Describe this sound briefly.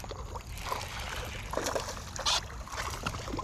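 Water sloshing around a small paddle boat.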